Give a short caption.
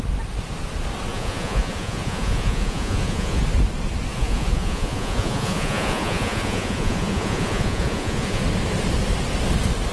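Ocean surf washing on a beach, with wind rumbling on the microphone.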